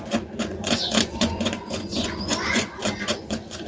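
Fine blade scraping lightly over paste-coated copper tracks on an LED TV panel's circuit board, a faint, quick, irregular scratching as the tracks are rubbed clean.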